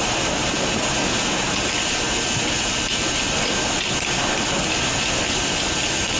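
Steady background hiss, with a few light metallic clicks as a die grinder is handled by hand: a small cluster just after the start and single ticks about two and a half and three and a half seconds in.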